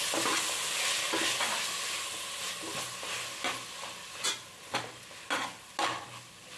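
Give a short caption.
Chopped tomatoes and onions sizzling in oil in a metal pot while a steel ladle stirs them.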